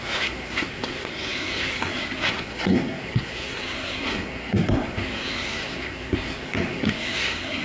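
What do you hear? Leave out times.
Hands shaping a ball of sourdough dough on a floured countertop: soft scraping and rubbing of dough and palms on the counter.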